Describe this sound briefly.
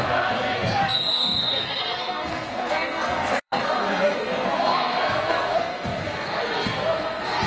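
Live basketball game in a large, echoing gym: a ball bounces on the hardwood court among spectators' voices.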